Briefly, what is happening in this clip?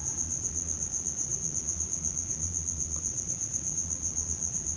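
A cricket chirping in a rapid, even pulse on one high pitch, over a faint low hum.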